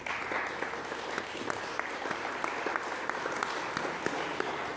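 Audience applauding in a hall, with sharp single claps from one nearby clapper standing out over the crowd, dying away near the end.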